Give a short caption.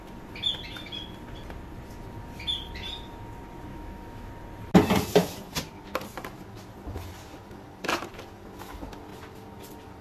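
Crisp fried bitter gourd slices clattering and scraping against a plastic tray and a plastic storage box as they are moved by a wooden spatula and by hand.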